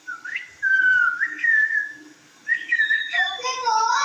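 Whistling: a short upward slide, then a held, slightly wavering whistle lasting about a second and a half, and a shorter second whistle; a fuller voice-like call comes in near the end.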